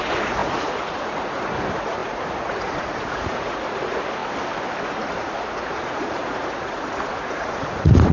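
Steady rush of a shallow river running over riffles, with a brief loud low thump about seven and a half seconds in.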